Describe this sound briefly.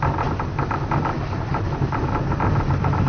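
Small boat engine running steadily at low revs, a low even hum, with faint scattered clicks over it.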